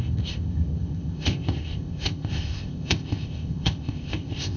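Sony TC-K75 cassette deck's front-panel transport buttons clicking as they are pressed one after another, several clicks about a second apart, over a steady low hum. No tape mechanism starts: the transport is dead, which the owner suspects is a power supply fault.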